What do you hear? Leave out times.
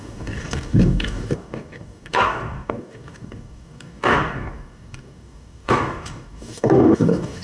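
Plastic cable gripper of a Wagobox 221 junction box being worked and pushed into place with pliers.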